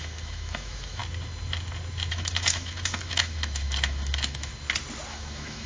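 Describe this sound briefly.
Irregular metallic clicks and clinks of small seat-mounting hardware, quarter-20 bolts and washers, being handled and started by hand on a golf cart's seat frame, with the frame and wire basket rattling.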